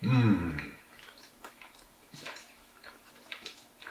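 A short hummed "mmm" from a man tasting food, with the pitch sliding, followed by quiet chewing and a few faint clicks.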